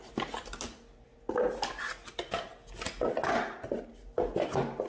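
Hands handling a small cardboard box and objects on a cloth-covered table: a string of taps and knocks with some rustling, loudest around the middle.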